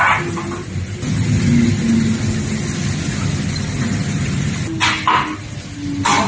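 Steel table-frame tubes knocking together as crossbars are set into the frame: a few sharp metal clanks near the end, the last ones ringing briefly.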